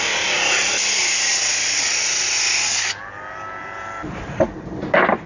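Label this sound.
power tool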